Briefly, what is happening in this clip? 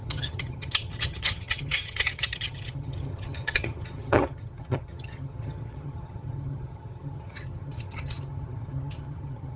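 Kitchen clatter of seasoning a salad in a glass bowl: sharp clicks and clinks of a utensil and containers.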